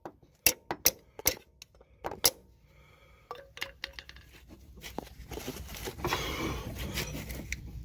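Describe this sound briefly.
Steel pry bar scraping and levering at the old axle seal in the transaxle case.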